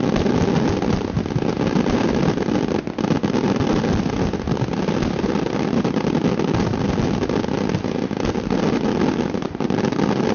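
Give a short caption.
Aerial firework shells bursting in a dense, continuous barrage: many overlapping bangs and crackles with no let-up.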